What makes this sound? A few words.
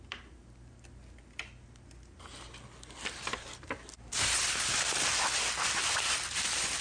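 bubble wrap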